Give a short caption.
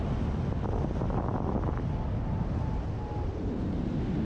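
Heavy wind buffeting the microphone: a loud, steady low rush throughout.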